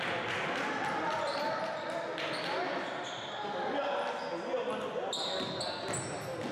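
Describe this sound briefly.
A basketball being dribbled on a hardwood gym floor during a game, with players' voices calling out over it, the whole echoing in a large gymnasium.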